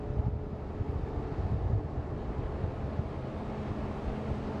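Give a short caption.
Heavy machinery's diesel engine running steadily under load, a continuous low rumble with a few held tones.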